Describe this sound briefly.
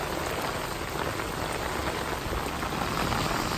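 Heavy rain pouring onto a wet street and pavement: a dense, steady hiss.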